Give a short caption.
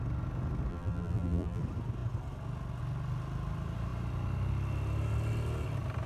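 Motorcycle engine running as the bike is ridden along at a steady pace, a low, even drone.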